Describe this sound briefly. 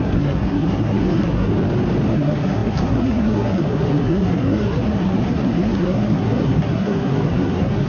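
Cabin noise of a Boeing 737-800 with CFM56 jet engines: a steady engine whine with high fan tones on final approach.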